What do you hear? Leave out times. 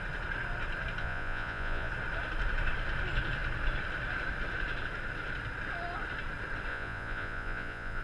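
Wind rumbling steadily on an action camera's microphone.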